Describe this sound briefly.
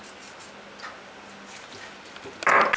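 Fingers sprinkling and rubbing turmeric and salt into whole raw tilapia on a ceramic plate: faint scratchy rubbing.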